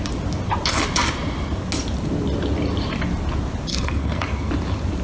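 A person chewing a mouthful of stewed chicken, soft and wet, with scattered sharp mouth clicks, the loudest about a second in.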